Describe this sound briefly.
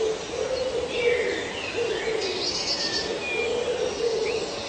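Wildlife ambience.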